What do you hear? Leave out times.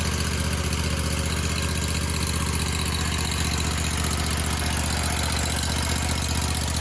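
Kawasaki twin-cylinder engine of a ride-on mower running steadily, heard loud and close, with its valve clearances freshly adjusted.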